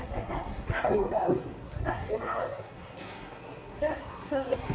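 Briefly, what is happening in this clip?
Indistinct voices of people nearby, coming and going in short stretches, over a low rumble.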